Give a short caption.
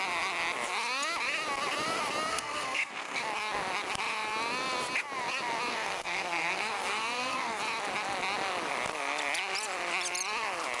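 ATV engines running on a trail.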